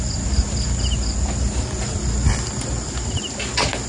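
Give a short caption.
Insects trilling and chirping steadily in the open air.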